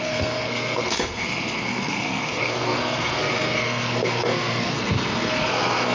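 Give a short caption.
Shark upright vacuum running with its brushroll on thick carpet: a steady motor with a high whine.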